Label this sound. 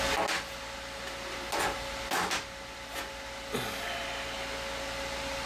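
cat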